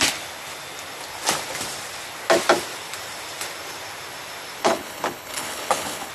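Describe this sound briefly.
Machete chopping at bamboo: about twenty sharp strokes at uneven intervals, some in quick pairs, several with a brief ring after the blow.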